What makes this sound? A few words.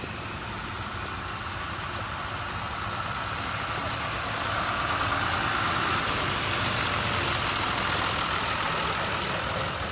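tractor engine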